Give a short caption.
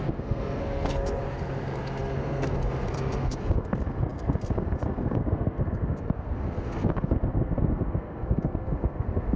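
Wind buffeting the microphone of a camera riding low on a moving Onewheel Pint, over the steady rumble of its wheel rolling on pavement, with scattered small ticks from the road surface.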